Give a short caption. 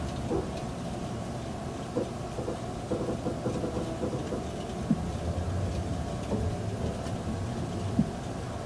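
Electric express train running, heard from on board: a steady rumble of wheels on rail with scattered knocks.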